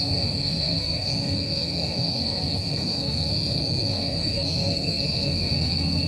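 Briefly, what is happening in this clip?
Steady high-pitched insect trill with a faint low hum beneath.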